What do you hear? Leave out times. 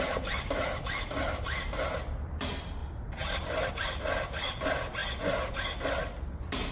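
Chainsaw chain being sharpened with a hand file.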